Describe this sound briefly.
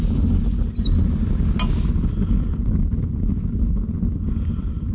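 Fire burning in a small wood stove fed with shredded branch chips, heard with the stove door open as a steady low rumble.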